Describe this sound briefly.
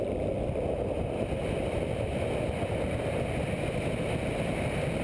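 Onboard sound of a radio-controlled model airplane in flight.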